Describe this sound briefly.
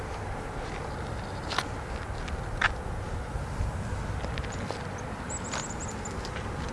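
Steady low rumble of road ambience as a police cruiser rolls slowly toward the microphone ahead of the lead runners. A few sharp clicks and brief high chirps sound over it.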